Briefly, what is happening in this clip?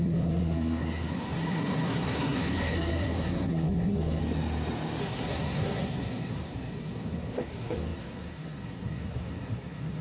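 Class 166 diesel multiple unit departing.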